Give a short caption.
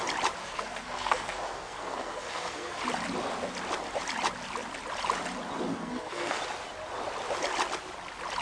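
Water lapping and splashing, with irregular small splashes and trickling over a steady wash.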